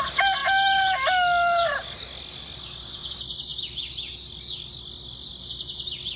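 A rooster crows once, a drawn-out cock-a-doodle-doo lasting about two seconds near the start, followed by small birds chirping repeatedly in short falling chirps.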